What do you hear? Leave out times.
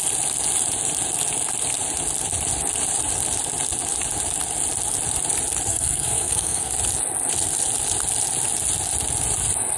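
Seafood and mushroom ravioli frying in a cast iron skillet, a steady sizzle, with a few light scrapes and clicks of a metal spatula turning the food in the pan.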